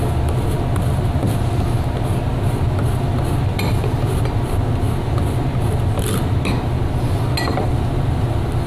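A block of Parmigiano Reggiano rubbed on a stainless rasp grater: faint scraping with a few light metal clicks, over a steady low hum.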